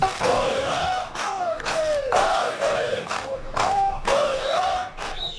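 Massed soldiers in formation shouting a chant in unison, a military battle cry, with sharp hits about once a second.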